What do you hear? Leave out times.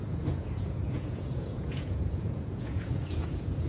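Insects buzzing in a steady, high-pitched drone.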